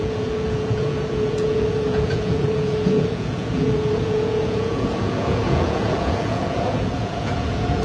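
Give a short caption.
Passenger train running, heard from inside the carriage.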